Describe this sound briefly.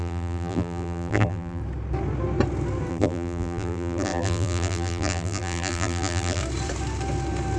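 Potato chunks sizzling in a stainless steel frying pan, with a metal spatula scraping and clicking against the pan as they are scooped out.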